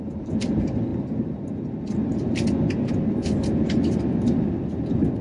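Jet airliner cabin noise during takeoff: a steady deep rumble from the engines and runway. Many light rattles and clicks from the cabin come through the middle of it.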